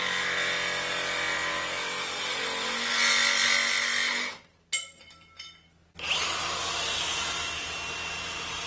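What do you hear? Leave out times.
Milwaukee reciprocating saw cutting through a steel frame body-mount bracket, running in long stretches with two short stops.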